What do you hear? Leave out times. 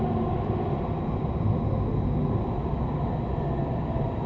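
Inside a Kawasaki Heavy Industries C151 metro car running at speed through a tunnel: a loud, steady rumble of wheels on rail, with a few faint steady tones typical of its GTO-VVVF traction motors.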